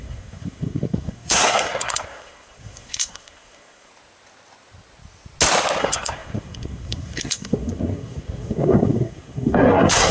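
Ruger GP100 .357 Magnum revolver fired three times, about four seconds apart, each shot followed by trailing echoes.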